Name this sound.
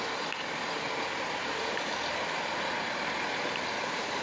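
diesel train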